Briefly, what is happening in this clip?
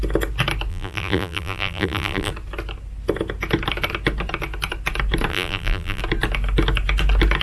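Continuous fast typing on a GK61xs 60% mechanical keyboard in a wooden case, fitted with Gateron Milky Yellow linear switches and Ducky SA-profile ABS keycaps: a dense stream of keystroke clacks with a few brief pauses.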